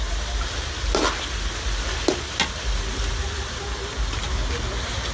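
Metal spatula knocking against a steel wok as Muscovy duck pieces are stir-fried, with a faint sizzle underneath. There are three sharp clinks: one about a second in, then two close together a little past two seconds.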